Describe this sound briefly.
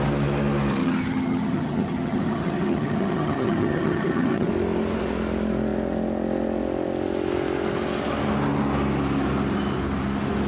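Heavy trucks passing close on a busy road, a dense rush of tyre and engine noise.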